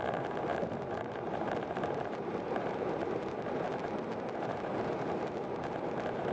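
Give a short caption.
Steady tyre and engine noise of a car cruising at highway speed, heard from inside the cabin.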